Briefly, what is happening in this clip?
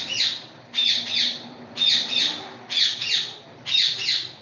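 Indian ringneck parakeet squawking.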